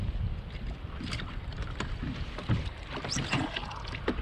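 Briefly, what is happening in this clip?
Steady low rush of wind and sea water around a fishing kayak, with scattered knocks and clicks from fishing gear being handled against the hull.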